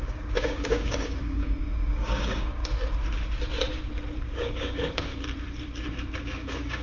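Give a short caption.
Fillet knife scraping and cutting against a wooden cutting board while bluegill fillets are skinned: a run of short, uneven scrapes and taps, over a steady low hum.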